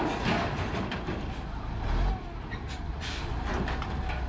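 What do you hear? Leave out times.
A motor vehicle engine running steadily.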